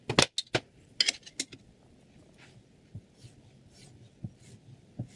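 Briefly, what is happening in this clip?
Sharpening stone on the guide rod of a Hapstone R2 sharpener stroked back and forth across a chef knife's edge.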